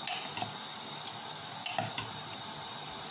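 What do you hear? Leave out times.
A few light clicks and taps of a knife and green chillies against a plate as the chillies are handled and slit open, over a steady hiss.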